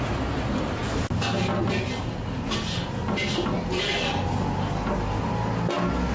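Kitchen knife cutting a lemon into pieces on a small wooden block, a series of short slicing strokes with knocks of the blade on the wood. A sharp knock about five and a half seconds in is the loudest.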